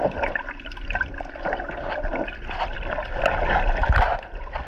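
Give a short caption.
Muffled water sloshing and gurgling around an underwater camera near the surface, with bubbling and sharp clicks scattered through it.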